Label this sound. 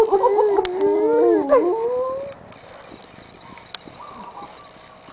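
dog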